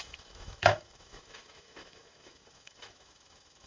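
Two sharp clicks from a cigar lighter being handled, the second, about a second in, louder and with a dull knock to it.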